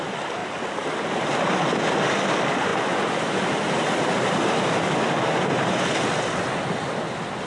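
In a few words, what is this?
ocean waves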